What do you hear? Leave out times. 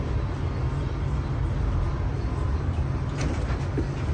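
Subway station noise: a steady low rumble.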